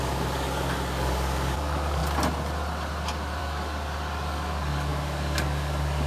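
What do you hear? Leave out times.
John Deere 6410 tractor's diesel engine running under load as it works a rear box blade through mud and ice, its note shifting several times.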